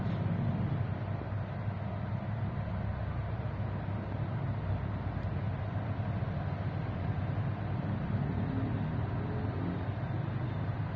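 A steady low hum with a hiss over it, even throughout, with no distinct knocks or strikes.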